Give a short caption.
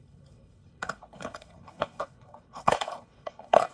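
Hard plastic knocks, clicks and rattles as a large plastic Thomas the Tank Engine toy is handled.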